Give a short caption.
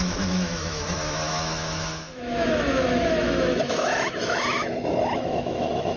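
Onboard sound of an IndyCar's Honda 2.2-litre twin-turbo V6 running flat out in top gear.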